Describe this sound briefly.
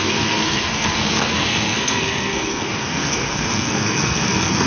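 Kobelco SK220XDLC hydraulic excavator's diesel engine running steadily under work as it pushes soil into a trench.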